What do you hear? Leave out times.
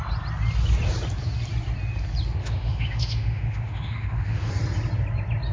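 Outdoor ambience in grass and bushes.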